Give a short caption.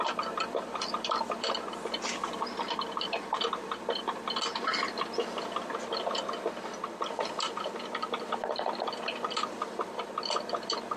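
Small gear motor of a Mr. Christmas carousel base running and turning its centre rotor plate, with a steady faint hum under a run of irregular ticking clicks from the mechanism.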